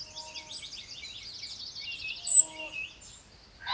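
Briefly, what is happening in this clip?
Birdsong from several birds: quick chirps and trills throughout.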